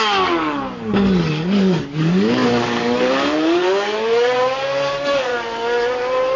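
Ferrari 458 Italia's V8 engine pulling away. The revs fall for about a second, then the engine accelerates with a long rising note that levels off, and the pitch drops suddenly at a gear change near the end.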